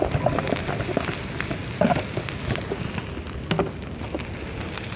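Chopped peppers, onion and garlic frying in oil in a cast-iron skillet: a steady sizzle with scattered sharp clicks and crackles.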